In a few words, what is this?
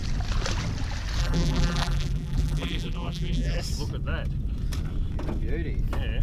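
fish splashing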